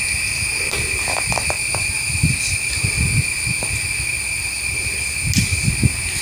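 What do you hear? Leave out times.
Rural outdoor ambience: a steady high-pitched insect drone.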